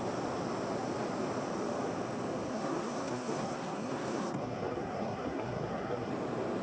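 Airbrush spraying a thin coat of water-based paint with a steady airy hiss, which stops about two-thirds of the way through and starts again near the end. Steady background noise runs underneath.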